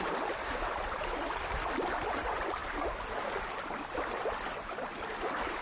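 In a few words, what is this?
waves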